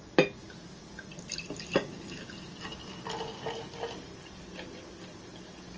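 Sake poured from a glass bottle into a small porcelain sake flask (tokkuri): a faint trickle and gurgle of filling, with a couple of sharp glass-on-porcelain clinks, one near the start and another about one and a half seconds in.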